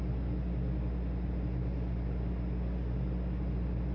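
Steady low machine hum with several fixed low tones under a faint hiss, unchanging throughout.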